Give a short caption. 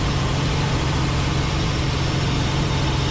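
Helicopter's engine and rotor running with a steady, unbroken drone and a strong low hum.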